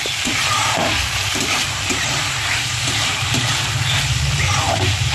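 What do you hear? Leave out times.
Green peas and sliced onions sizzling in hot oil in an aluminium kadai. A metal spatula stirs them, scraping and clicking against the pan now and then.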